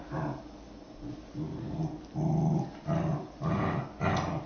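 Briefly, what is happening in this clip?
Dog's low, contented growl while being petted, her version of purring.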